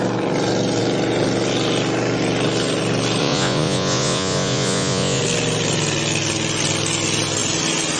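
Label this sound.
boat engine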